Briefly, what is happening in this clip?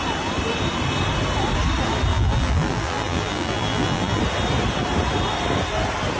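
Steady noise of rain and wind.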